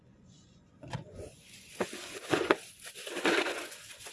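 Goods being packed into a car: a few sharp knocks and clinks starting about a second in, then rustling as things are shifted and stacked.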